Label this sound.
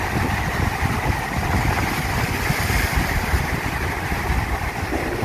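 ocean surf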